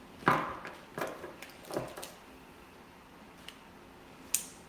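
Plastic parts of a toy action figure being handled and pushed together: a series of light clicks and knocks, the loudest about half a second in, then a small tick and a sharp click near the end.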